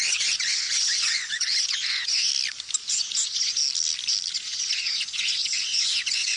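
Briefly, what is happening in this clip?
Swiftlet lure call recording: a continuous high-pitched twittering of many swiftlets made of rapid short chirps and clicks. This is the 'outside' call that swiftlet-house keepers play to draw swiftlets in.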